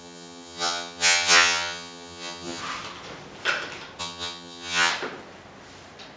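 Bent stainless steel tube and small hard objects being handled and set down on a steel-topped workbench: a series of clinks, knocks and clatters, the loudest between one and two seconds in.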